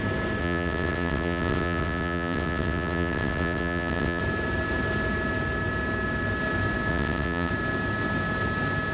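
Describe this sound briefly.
Helicopter in flight heard from inside the cabin: steady engine and rotor noise with a constant high whine over it.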